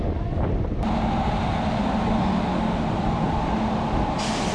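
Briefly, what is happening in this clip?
Suburban electric train running along a station platform, heard from inside the coach as a steady rumble.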